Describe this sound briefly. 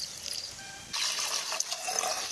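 Liquid poured in several separate pours.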